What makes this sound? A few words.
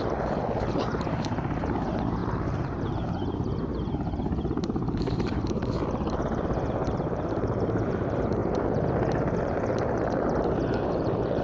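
helicopter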